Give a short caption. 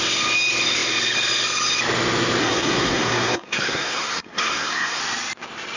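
Aluminium foil crinkling, with clicks and clatter from hand tools and clamps as a clamped resin mold is taken apart.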